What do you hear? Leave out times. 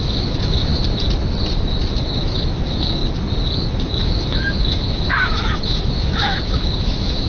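Steady high night-insect trilling.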